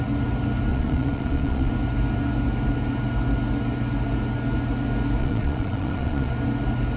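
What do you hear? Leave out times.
Single-stack intermodal freight train rolling past, a steady low rumble with a faint steady high whine above it.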